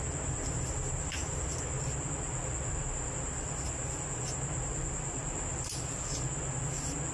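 A steady high-pitched trill runs under a low hum, with a few light clicks as a kitchen knife handles and cores peeled apples, the sharpest about six seconds in.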